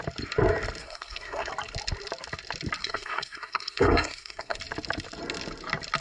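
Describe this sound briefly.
Underwater water noise of gurgling and sloshing around a submerged camera.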